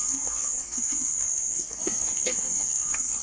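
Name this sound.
insect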